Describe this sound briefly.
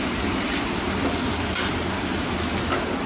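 Steel slotted spatula stirring and scraping sautéing shallots and tomato in a stainless steel kadai, with scattered clicks and knocks against the pan over a steady low hum.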